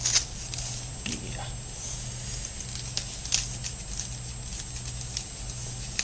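Soft rustling and scattered light clicks as a harness and collar are handled and fastened on a small dog, over a steady low hum.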